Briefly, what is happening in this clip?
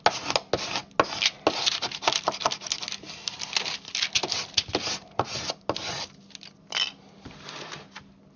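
Gloved hands rubbing and pressing transfer paper down over a vinyl stencil on a plastic disc.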